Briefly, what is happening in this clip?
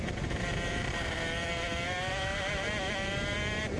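125cc KZ shifter kart's two-stroke engine at racing speed. Its high, buzzing note climbs steadily and drops back sharply several times as the kart works through the gears and corners.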